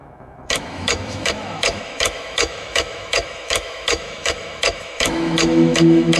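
Steady clock-like ticking, close to three ticks a second, starting about half a second in. Low held tones swell in underneath about five seconds in.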